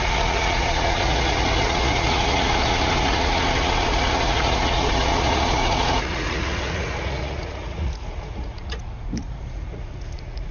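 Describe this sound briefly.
MAN TGX 18.500 truck's straight-six diesel idling steadily.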